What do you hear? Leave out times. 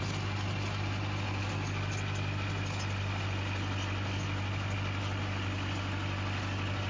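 Kubota tractor's diesel engine running steadily under load while it drives a rotary tiller through the soil.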